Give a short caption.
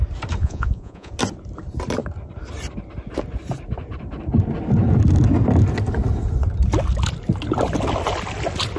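Dog panting close by, with scattered clicks and a few louder thumps and scrapes.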